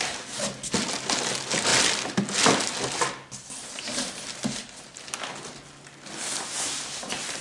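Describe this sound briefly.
Large cardboard box being handled and turned over on a concrete floor: irregular rustling, scraping and knocks of cardboard.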